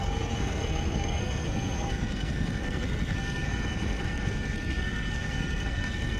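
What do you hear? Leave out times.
Boeing CH-47 Chinook in flight, heard from inside the cabin: the steady din of its twin turboshaft engines and tandem rotors, with several high, steady whines over it.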